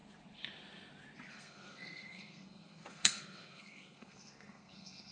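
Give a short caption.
Hand cutters snipping glue-lined heat-shrink tubing into short pieces.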